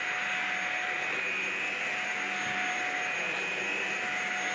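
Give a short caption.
Shark Apex upright vacuum switched on.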